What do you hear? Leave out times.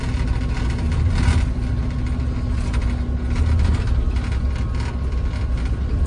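Cabin noise on the upper deck of a Scania double-decker coach under way: a steady low rumble of engine and tyres with a steady hum, and a few short clicks from the interior.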